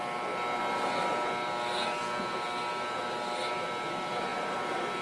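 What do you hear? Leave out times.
Corded electric hair clippers running with a steady buzz as they cut a boy's hair.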